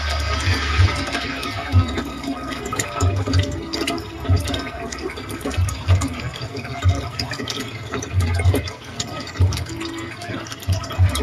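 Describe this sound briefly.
Water running from a small hose into a glass aquarium tank, splashing and dripping onto the water and stones in it. A low hum comes and goes underneath.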